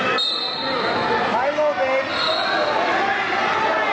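Overlapping voices of spectators and coaches talking and calling out, echoing in a gymnasium.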